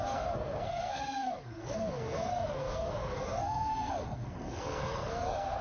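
Miniquad racing drone's brushless motors whining, the pitch swooping up and down again and again as the throttle changes, over heavy wind and prop-wash rumble on the onboard camera's microphone.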